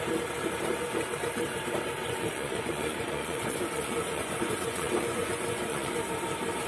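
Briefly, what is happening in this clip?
Yamaha 40 hp outboard motor running steadily on a test run, its lower unit in a tub of fresh water that churns and splashes.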